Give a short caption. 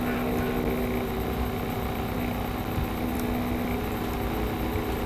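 A steady mechanical hum that does not change.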